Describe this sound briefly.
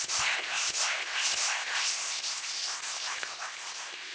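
220-grit sandpaper on a hand block rubbed back and forth over a primed wooden centerboard, a scratchy hiss in quick strokes, lightly scuffing the primer to give it tooth for paint.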